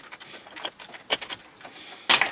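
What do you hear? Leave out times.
Scattered plastic clicks and knocks of hands working the stock Intel CPU cooler's push-pin mounts loose.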